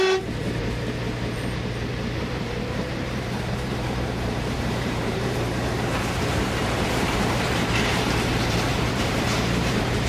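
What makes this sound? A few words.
model train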